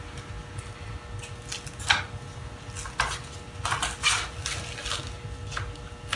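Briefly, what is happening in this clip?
Paper backing of a vinyl graphic being peeled back and handled: a few short, crackling paper rustles.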